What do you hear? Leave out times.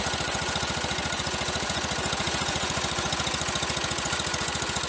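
Cub Cadet 122 garden tractor's 12 hp single-cylinder engine running with a steady, rapid beat.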